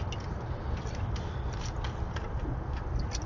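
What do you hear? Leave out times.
Hino truck's diesel engine running at idle: a steady low rumble with scattered light ticks, mixed with wind on the microphone.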